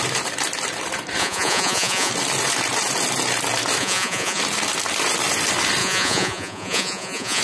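Hands crumbling a dry, brick-shaped block of food over a metal tray: a continuous crunchy crumbling and scraping, scattered with small clicks.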